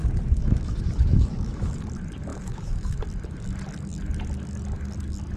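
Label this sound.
wind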